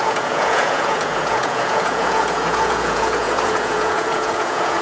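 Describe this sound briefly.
Roan 9500 plastic bag-making machine running at about 60 per cent of its rated speed: a steady, rapid mechanical clatter over a constant hum.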